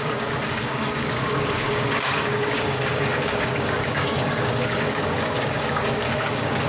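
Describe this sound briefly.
Hot oil sizzling and bubbling steadily in two woks, with julienned ginger frying in one and a whole red snapper deep-frying in the other.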